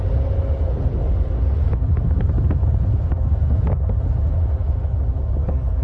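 Steady low rumble of a car on the move, heard from inside the cabin: road and engine noise, with a few faint clicks about two and three and a half seconds in.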